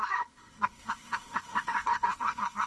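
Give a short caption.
Goose-type honking calls.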